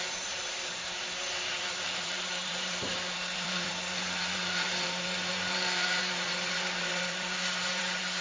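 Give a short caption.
3018 Pro desktop CNC router milling a round pocket in hardwood, its spindle running steadily at a relatively low speed, taking 0.3 mm deeper on each pass. It gives a constant hum under the steady hiss of the cut.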